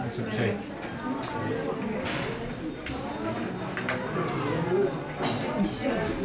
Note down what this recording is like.
Using the funicular located in the city called Le Tréport. Its a huge funicular using small funny cabins. Everything is free, you can use it as a lift and theres a great view. During this recording, people wait and gradually, we embark in the funicular.